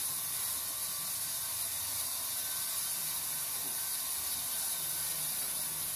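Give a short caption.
Sawmill band saw cutting through a log: a loud, steady hissing rasp over the low hum of the machine's drive.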